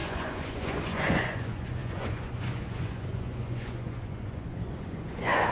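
A person's breathing: two short, sharp breaths, one about a second in and one near the end, over faint quiet ambience.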